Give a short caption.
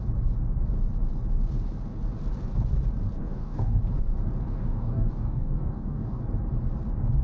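A car driving along, with a steady low rumble of engine and road noise and no sudden events.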